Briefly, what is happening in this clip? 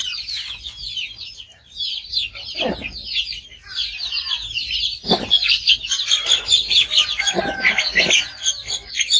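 Chickens clucking now and then over continuous, dense high-pitched chirping.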